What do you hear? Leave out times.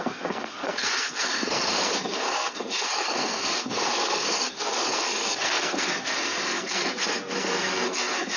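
A turning tool cutting into wood spinning on a wood lathe: a dense, hissing scrape full of rapid ticks.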